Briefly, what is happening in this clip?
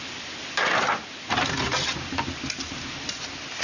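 Hand-tool work on wood: irregular light taps and knocks.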